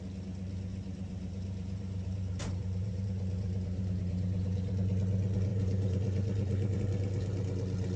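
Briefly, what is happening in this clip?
1965 Chevy C-10's 350 V8 with dual glasspack exhaust, running at a steady idle.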